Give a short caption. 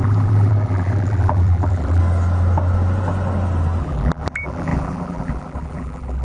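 Diesel engine of a wheel loader working a front-mounted snow blower, running loud and steady, its pitch stepping up and down several times as the engine speed changes.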